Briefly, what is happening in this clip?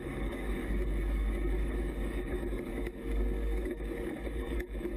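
Hobby stock race car's engine running hard at racing speed, loud from inside the cockpit, with a few short knocks and rattles from the car over the dirt track.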